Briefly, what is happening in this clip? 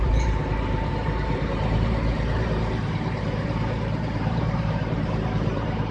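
Crawler crane's diesel engine running steadily under load while it lifts and sets a precast concrete column, its note changing a few times.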